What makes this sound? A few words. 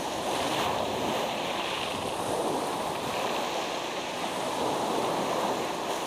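ocean waves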